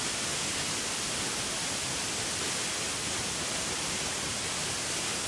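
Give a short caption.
Loud, steady rushing roar of a waterfall.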